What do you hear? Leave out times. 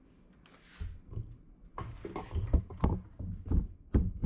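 Knocks, thunks and clatter of containers and utensils handled on a kitchen counter while sauce ingredients are measured out.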